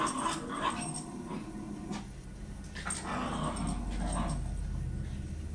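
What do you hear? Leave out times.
Two small dogs, a Yorkshire terrier and a black-and-white dog, growling in two rough stretches as they play-fight, with a pause in between.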